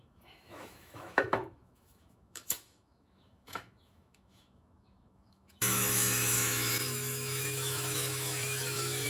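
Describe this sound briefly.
Table saw cutting a blank of ash.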